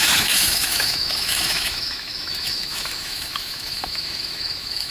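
Steady high-pitched chirring of night insects such as crickets, with rustling and light crackles of dry leaf litter as gloved hands dig mushrooms out with a knife. The rustling is loudest in the first second.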